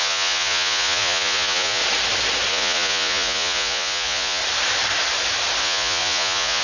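Hot water pouring in a steady stream from a kettle onto a frying pan and splashing into the metal tray beneath it.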